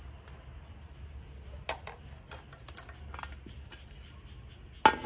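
Metal cutlery and dishes clinking: a few light clicks, then a louder cluster of clinks about five seconds in.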